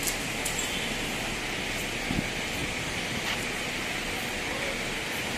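Street traffic ambience: a steady wash of vehicle noise with wind on the microphone, and one brief short sound about two seconds in.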